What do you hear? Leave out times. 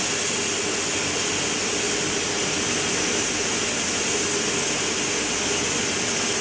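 Heidelberg Speedmaster SM 102 sheet-fed offset press running steadily: an even mechanical whir with a low hum underneath, no change in speed.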